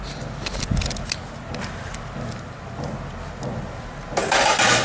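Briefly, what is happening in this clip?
Haircutting scissors snipping through sections of wet hair: a few short cuts.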